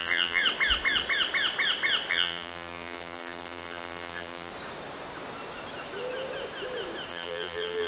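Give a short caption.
Eurasian wryneck calling.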